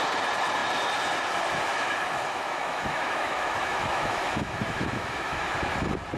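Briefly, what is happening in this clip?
Passenger coaches of a steam-hauled train rolling past on the rails, a steady wheel-on-rail noise that slowly fades as the train draws away.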